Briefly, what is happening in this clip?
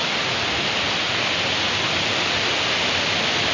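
Steady rush of a waterfall cascading over rock ledges, growing gradually a little louder.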